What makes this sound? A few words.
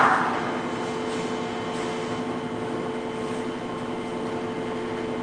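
machinery hum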